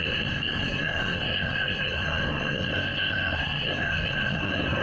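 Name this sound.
coqui frog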